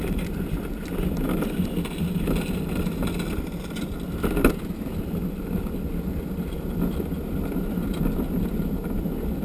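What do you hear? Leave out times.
A gravity luge cart's wheels rolling down a concrete track.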